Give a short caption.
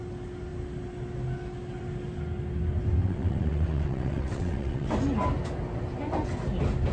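Hankai Tramway type 701 streetcar running along the line: a steady hum with scattered clicks from the wheels on the rails.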